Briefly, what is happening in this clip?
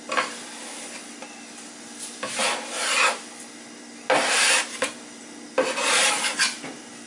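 Metal bench scraper scraping across a wooden board as it pushes and turns a ball of sourdough dough to round it. A few light taps come first.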